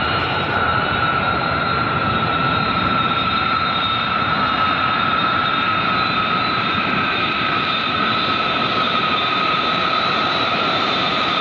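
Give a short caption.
Boeing B-52 Stratofortress on landing rollout: the steady rush and whine of its eight TF33 turbofan engines at low power. The whine sinks slowly in pitch.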